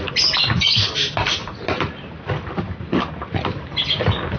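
Small caged parrots squawking and chirping in short high bursts, loudest about a second in and again near the end. Under them, scattered clicks and rustling from hands mixing chopped vegetables in a plastic basin.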